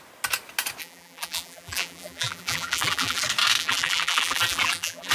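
Light clicks and taps of plastic and metal parts as a 1:18 Bburago diecast model car is handled and turned over, few at first and coming thick and fast from about halfway.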